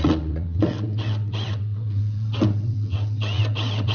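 Cordless drill driving a screw to fasten a strobe light onto a mower's sheet-metal front panel: a series of irregular sharp clicks over a steady low hum that shifts in pitch about a second in.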